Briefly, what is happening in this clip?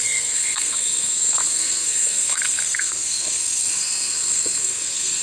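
Walkera 4G6S flybarless micro electric helicopter's motor and rotor running with a high, thin whine.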